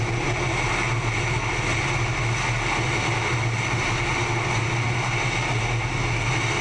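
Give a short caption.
Carrier jet aircraft engines running at high power on the flight deck: a loud, steady high whine over a deep hum.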